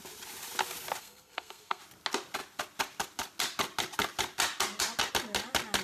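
Flour being shaken out of a paper bag into a stainless steel mixing bowl, the bag crackling and tapping. A few scattered clicks come first, then a fast run of sharp ticks, about five a second, from about halfway.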